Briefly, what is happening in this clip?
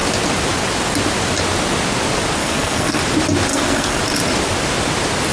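A few light, scattered clicks and knocks from walnut and maple strips and pipe clamps being handled and set on a workbench.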